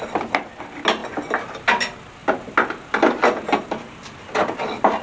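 Irregular metallic clicks and knocks of a hand tool working at the stuck brake master cylinder pushrod on the firewall.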